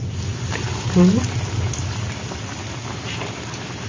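Hot oil in a wok sizzling and bubbling as a battered, breadcrumb-coated sausage bread roll is deep-fried. The sizzle starts suddenly as the roll goes into the oil and carries on steadily.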